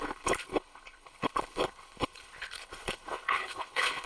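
A person chewing and biting a piece of cherry tomato: faint mouth sounds, then two louder bites near the end, about half a second apart.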